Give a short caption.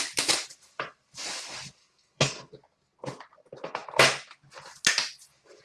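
Plastic shrink wrap being cut and torn off a sealed trading card box: a run of irregular sharp crinkles and snaps.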